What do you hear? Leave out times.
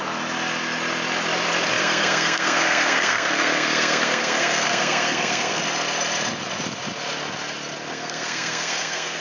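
Bombardier Outlander ATV engine running as it is ridden across grass.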